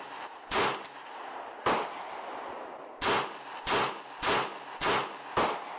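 Eight shots from a 9x18 Makarov semi-automatic pistol, each followed by a ringing echo: three spaced about a second apart, then after a short pause five quicker ones about half a second apart.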